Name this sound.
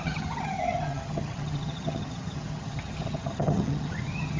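fireworks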